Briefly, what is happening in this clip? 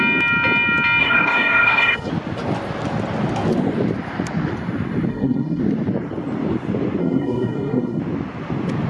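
Diesel-electric passenger locomotive, a Siemens Charger SC-44, sounding its multi-note air horn as it approaches.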